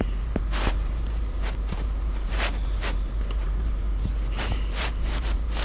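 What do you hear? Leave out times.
Handling noise of a phone touchscreen being drawn on, picked up by the phone's own microphone: scattered sharp taps and short brushing swipes over a low steady hum.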